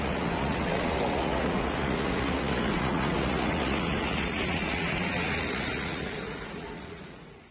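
Steady road traffic noise, fading out over the last two seconds.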